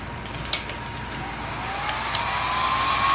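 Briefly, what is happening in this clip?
A few light clicks.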